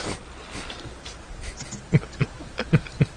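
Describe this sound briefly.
A person laughing quietly.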